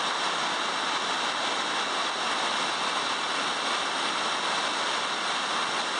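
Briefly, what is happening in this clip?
Waterfall cascading over a broad rock face: a steady rush of falling, splashing water.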